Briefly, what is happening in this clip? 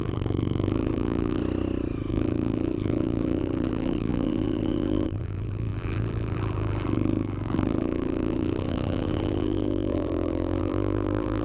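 Honda CRF230F dirt bike's air-cooled single-cylinder four-stroke engine running under load on a trail ride, its pitch rising and falling with the throttle and dropping briefly several times as the throttle is rolled off.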